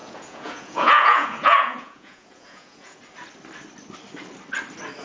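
Dogs at play: one dog gives two loud barks, about a half and one and a half seconds in. Quieter play noises follow.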